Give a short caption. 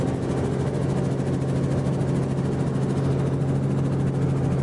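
Helicopter turbine and rotor running, heard from inside the cabin.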